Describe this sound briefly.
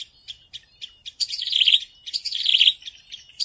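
Bittern chick cheeping.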